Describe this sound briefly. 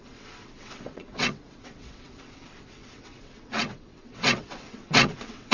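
Paper towels yanked from a wall-mounted dispenser.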